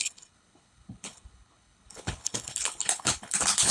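Hands handling small plastic toy vehicles and rummaging in a vacuum-formed plastic packaging tray: a few light clicks, then from about two seconds in a dense run of plastic clicks, taps and crinkling, loudest near the end.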